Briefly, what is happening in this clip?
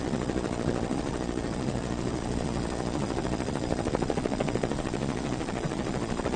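Military attack helicopter flying overhead, its rotor beating rapidly and steadily.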